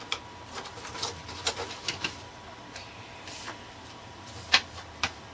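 Paper tags and cardstock being picked up and handled on a cutting mat: scattered light rustles and taps, with two sharper clicks about four and a half seconds in.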